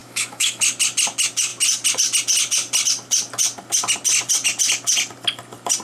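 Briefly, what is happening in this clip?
Java sparrow chicks giving short, high begging chirps during hand-feeding.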